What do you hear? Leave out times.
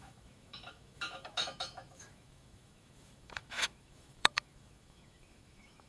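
Scattered metal clinks and clanks of a wrench and steel hitch parts being handled.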